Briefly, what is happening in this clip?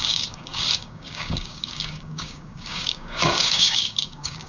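A metal fork stirring and scraping through raw minced lamb, uncooked rice and chopped herbs in a large bowl: irregular scrapes and clicks, a few sharper than the rest.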